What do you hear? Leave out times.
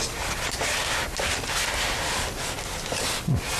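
Cardboard packaging and a plastic sleeve being handled as a tablet is slid out of its box: scattered light clicks, scrapes and rustles.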